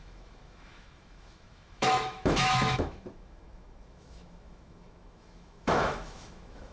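Glass-fronted picture frames knocked off a wall, clattering with a glassy ring: two sharp hits close together about two seconds in, then one hard crash about five and a half seconds in that rings and dies away.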